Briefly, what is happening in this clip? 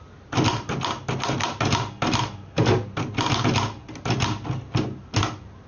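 Vintage manual typewriter being typed on: the keys and typebars clack in quick, uneven runs of strokes.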